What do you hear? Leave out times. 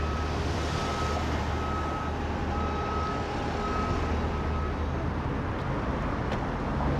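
City street traffic noise.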